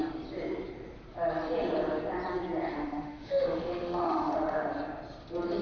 大鳥247, Daniao, Dawu Township - Morning in the tribe
Morning in the tribe, Tribal Message Broadcast, birds sound, traffic sound